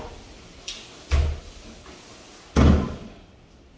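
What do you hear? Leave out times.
A long-handled scrub brush knocking and brushing against tiled shower walls.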